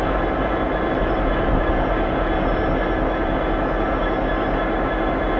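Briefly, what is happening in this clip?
British Rail Class 66 diesel freight locomotive going by, its two-stroke V12 diesel engine running steadily under a hum of wagons on the rails. The sound is steady.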